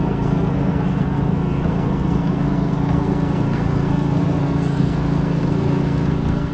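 Small boat's outboard motor running steadily at a constant speed, the boat under way on the river. The motor sound drops away near the end.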